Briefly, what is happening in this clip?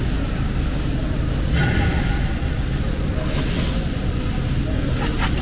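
Steady hiss and hum of cable extrusion line machinery on a factory floor.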